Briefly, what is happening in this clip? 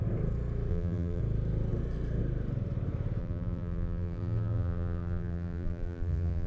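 Motorcycle engine running at low revs as the bike creeps over a rough, muddy road, the revs easing and picking up a little along the way.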